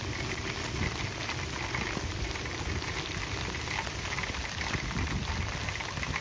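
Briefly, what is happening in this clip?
Heavy rain pouring down, mixed with the low rumble of passenger train coaches rolling past on the rails.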